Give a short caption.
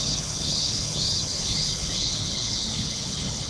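Insects chirping in the surrounding trees: a steady high hiss with repeated quick chirp clusters, over a low steady rumble.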